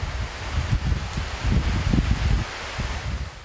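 Monsoon rain falling in gusty wind, a steady hiss with wind buffeting the microphone in low rumbling gusts. It fades out just before the end.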